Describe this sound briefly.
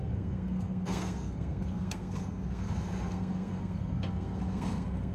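A passenger ferry's engine running with a steady low hum while the boat lies at the pier, with a few short knocks and clanks scattered through it.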